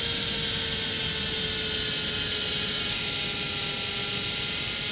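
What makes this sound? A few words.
RC gyro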